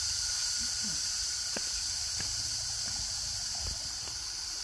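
Forest insect chorus, crickets by the local word, a dense, steady, very shrill high-pitched drone, with a faint steady tone lower down and a few faint clicks.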